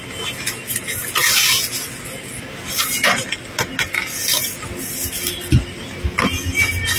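Pages of a hardcover photobook being turned by hand: a faint paper swish about one and a half seconds in, then scattered soft taps and rustles as the photo pages are flipped and set down.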